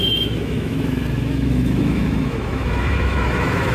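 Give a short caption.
A motor vehicle's engine running, a steady low rumble.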